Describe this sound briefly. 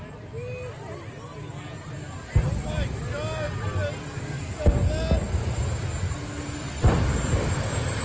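Jet engine mounted on a golf cart running with a high turbine whine, letting out sudden loud bursts of flame from its exhaust several times.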